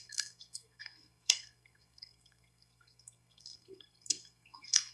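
Sparse wet clicks and small cracks of boiled blue crab shell being picked apart by hand for the meat, with louder snaps about one and a half seconds in and again near the end.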